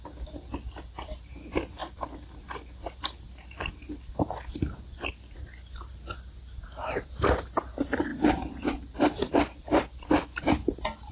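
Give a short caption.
A person chewing food close to the microphone, with crisp crunching bites and small wet mouth clicks in an uneven rhythm.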